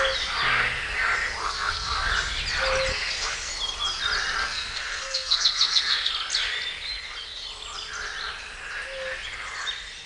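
Wetland ambience: frogs croaking in a quick, repeated chorus with birds chirping and trilling over it. A burst of bird trills comes about five and a half seconds in, and the croaking thins out toward the end.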